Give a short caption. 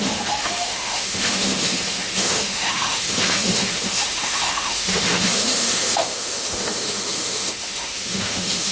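Dishes being washed by hand in a soapy kitchen sink: cups knock and are scrubbed, with scattered clatters.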